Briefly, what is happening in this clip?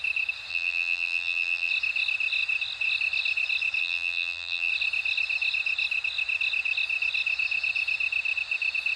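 Bell crickets (Meloimorpha japonica) singing in chorus.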